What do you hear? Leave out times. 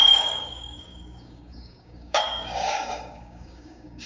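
Plate-loaded dumbbells clinking with each rep of an overhead press.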